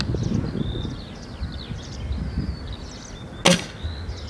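A single short, sharp shot from a Novritsch SSG96 spring-powered bolt-action airsoft sniper rifle, about three and a half seconds in. Faint bird chirps sound in the background.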